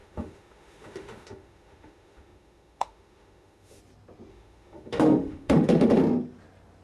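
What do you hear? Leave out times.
Wooden knocks and thumps of a bathroom vanity cabinet being handled.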